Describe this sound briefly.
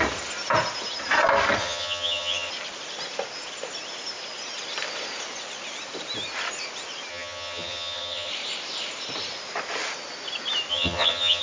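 Irregular sharp knocks of hand tools striking wood, about ten of them.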